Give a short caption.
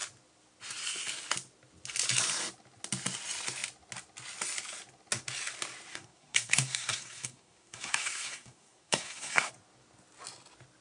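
Handling noise of a round metal pan being turned and tilted by hand.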